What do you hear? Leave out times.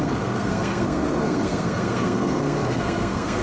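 Folder-gluer line with a tape applicator running steadily at about 56 m/min, corrugated board blanks feeding through on belts: an even mechanical rumble and rattle with faint regular ticking.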